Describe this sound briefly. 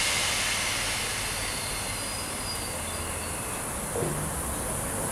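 ScotRail Class 320 electric multiple unit running slowly into the platform.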